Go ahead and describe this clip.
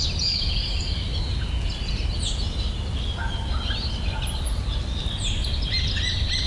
Soundscapes > Nature
Al amanecer (At dawn)
Antes del amanecer en el bosquecito Matero, cerca de las 7:40 am del 16 de abril de 2025. El registro fue realizado con ZOOM H6, usando la cápsula MS (Mid-Side). Luego fue editado con Audacity 3.7.3. Before dawn in the Matero grove, around 7:40 a.m. on April 16, 2025.. The recording was carried out with ZOOM H6, using the MS (Mid-Side) capsule. It was then edited with Audacity 3.7.3. No hay cosa más capaz de hacernos calar en el conocimiento de la miseria humana, como el considerar la verdadera causa de la agitación continua, en que pasan los hombres toda su vida. El alma es encerrada en el cuerpo, para hacer en él una mansión de poca duración. Sabe que no es más que un paso, para un viaje eterno, y que no tiene más que lo poco que dura la vida para prevenirse a él. Las necesidades de la naturaleza le roban una gran parte. No le queda sino muy poco de que poder disponer.